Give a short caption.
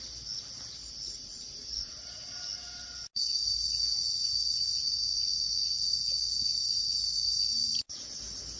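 A steady, high-pitched chorus of insects trilling without a break, over a low rumble.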